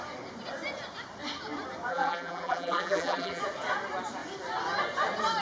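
Many overlapping, indistinct voices during a youth soccer match: players calling to each other on the field and sideline chatter, with no single clear talker.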